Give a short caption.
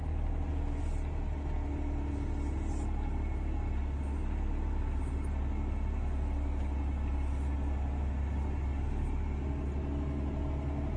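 Diesel engine of an off-road haul truck running steadily while driving, heard from inside the cab as a loud, steady low drone.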